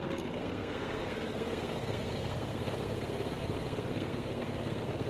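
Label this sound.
vehicle engine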